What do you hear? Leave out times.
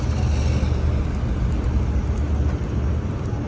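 Light city street traffic: a minivan drives past close by, its engine and tyre noise easing off, over a steady low rumble from the street.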